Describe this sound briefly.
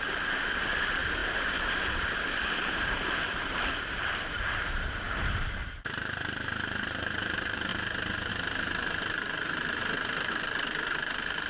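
Coastguard AW139 helicopter hovering close overhead: steady rotor and turbine noise with a constant high whine, mixed with the lifeboat's engines and wake.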